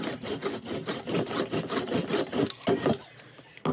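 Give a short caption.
Rubber ink brayer rolling over a tacky layer of block-printing ink on the carved woodblock and the metal inking sheet.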